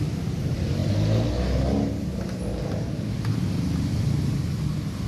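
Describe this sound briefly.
Motor vehicle traffic running steadily.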